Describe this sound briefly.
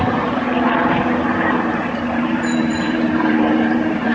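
Steady drone of a small boat's engine running at an even pitch as it motors slowly past.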